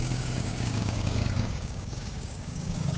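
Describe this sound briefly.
Motorcycle engine running while riding down a wet road, over a steady hiss of tyres and rain.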